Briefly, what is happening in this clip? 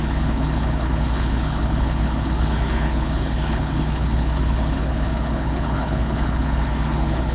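Engine of a Tuckerbilt T630 concrete buggy idling steadily.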